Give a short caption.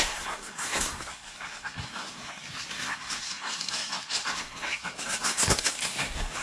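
Crunching and rustling of movement through woodland undergrowth and leaf litter.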